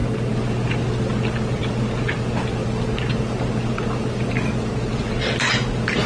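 A person chewing a mouthful of chicken, quiet mouth sounds and faint scattered clicks over a steady low hum. About five seconds in comes one sharp clink of cutlery on a plate, the loudest sound.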